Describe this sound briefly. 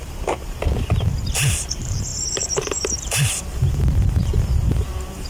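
Wind rumbling on the microphone.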